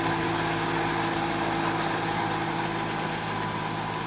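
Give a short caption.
Diesel farm tractor engine running steadily while working a flooded rice paddy, an even hum that holds its pitch throughout.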